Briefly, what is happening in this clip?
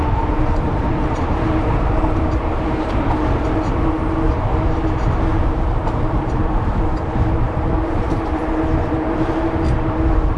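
Wind rushing over the microphone while cycling.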